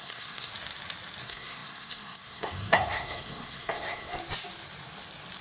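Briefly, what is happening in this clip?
Alu vadi (colocasia leaf rolls) sizzling steadily as they shallow-fry in oil in a non-stick frying pan. A spatula knocks and scrapes on the pan a handful of times as the pieces are moved.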